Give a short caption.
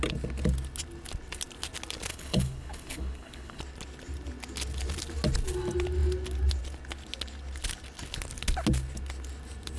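Cardboard Yu-Gi-Oh Maximum Gold booster boxes being handled and set down on a tabletop playmat: scattered light taps and clicks.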